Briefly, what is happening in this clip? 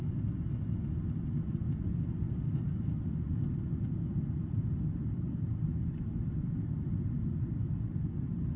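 Boeing 777-300 cabin noise during the climb-out: a steady low rumble of engines and airflow, heard inside the cabin, unchanging throughout.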